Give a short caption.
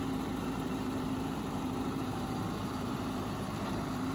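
John Deere 5100M tractor's four-cylinder diesel engine running at a steady low speed, a constant-pitched hum, as the tractor is driven slowly about.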